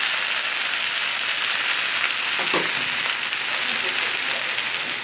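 Olive oil sizzling steadily around a butterflied rainbow trout in a hot cast iron pan, a dense crackling hiss that eases slightly near the end.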